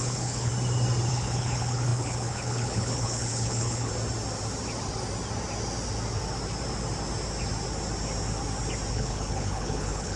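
Steady, high-pitched drone of a forest insect chorus, with a low steady hum underneath that fades out about halfway.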